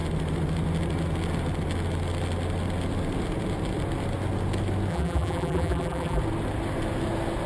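Engine drone and road noise heard inside a vehicle's cabin moving at highway speed: a steady low hum over a wide rush of tyre and wind noise, the hum easing slightly about six seconds in.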